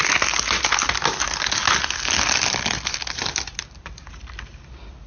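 Cellophane shrink wrap crinkling and tearing as it is peeled off a plastic CD jewel case. It is a dense run of sharp crackles that stops about three and a half seconds in.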